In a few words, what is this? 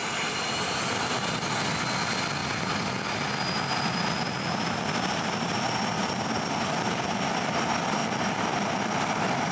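jet engine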